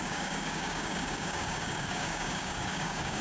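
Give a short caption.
Class 158 diesel multiple unit's underfloor diesel engine running steadily close by, an even hum and hiss with no change in pitch.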